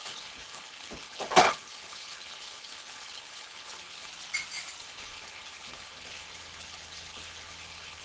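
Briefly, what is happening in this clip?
Marinated pork belly slices sizzling steadily in a skillet on a portable gas stove. Sharp knocks cut through the sizzle.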